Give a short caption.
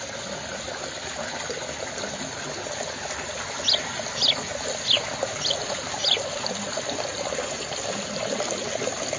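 Water from a homemade rock waterfall falling steadily into a small garden pond. A bird chirps over it.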